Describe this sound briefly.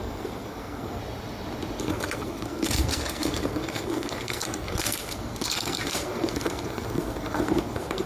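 Hands handling a grained leather handbag: faint, scattered rustles and scrapes of leather flaps and lining being moved.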